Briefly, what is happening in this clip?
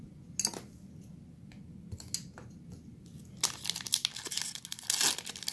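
Foil wrapper of a Panini Mosaic basketball card pack being torn open and crinkled by hand.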